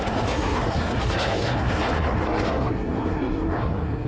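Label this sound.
model jet turbine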